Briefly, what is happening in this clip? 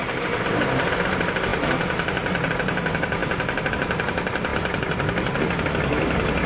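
Several Lambretta and Vespa scooter engines running together at idle.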